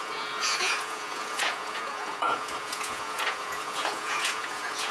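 Small plastic Lego Technic pieces clicking and clattering as they are handled and sorted on a wooden table, with one sharper click about two and a half seconds in.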